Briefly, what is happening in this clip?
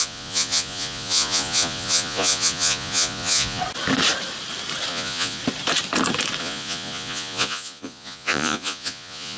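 Scratchy brushing strokes as a painted steel locomotive part is scrubbed with a brush to degrease it.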